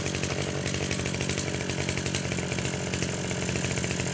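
Kawasaki TG33 brushcutter's 33 cc two-stroke engine running at a steady, even idle, loud and unchanging in pitch.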